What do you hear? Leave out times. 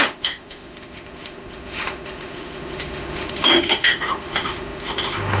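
Metal clicks and small knocks as a hex key tightens fittings into an aluminium extrusion.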